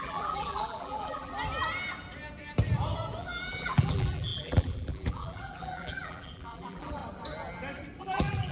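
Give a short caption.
Dodgeballs striking the floor and players during a game: a handful of sharp thuds.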